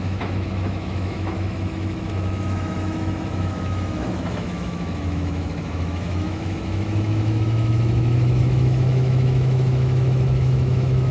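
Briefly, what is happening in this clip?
Komatsu PC600LC-8 excavator's six-cylinder diesel engine running at a low speed.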